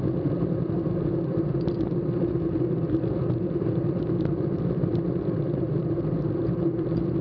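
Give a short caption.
Steady road and wind rumble from a racing bicycle riding in a bunch of cyclists, as heard by a camera mounted on the bike, with a few faint clicks scattered through.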